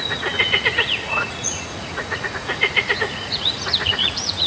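Male tree frogs giving mating calls in rapid pulsed trains, two bursts in the first three seconds. Birds chirp in short high whistles near the end.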